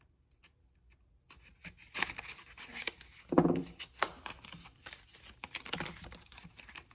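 A small paperboard box being pried open, first with a metal cuticle pusher and then by hand. Starting about a second in, there are scraping, clicking and crinkling sounds from the cardboard flaps, with one louder thump about three and a half seconds in.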